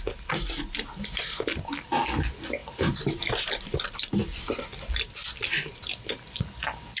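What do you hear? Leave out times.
Close-miked wet chewing and lip-smacking of creamy fettuccine alfredo. Chopsticks squelch through the sauce-coated noodles, giving many short, sticky clicks and smacks.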